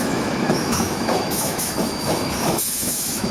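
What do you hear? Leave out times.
Locomotive-hauled passenger train rolling in along the platform and slowing: loud wheel-on-rail noise with clicks from the wheels over the rail joints.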